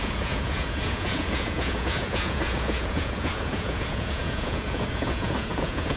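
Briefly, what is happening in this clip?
Freight cars of a passing mixed freight train rolling by: a steady, loud rumble of steel wheels on rail, with repeated clicks as the wheels cross rail joints.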